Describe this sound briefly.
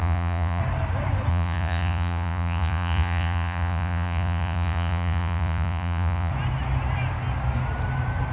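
Distant shouts and calls from soccer players across the pitch over a steady low rumble.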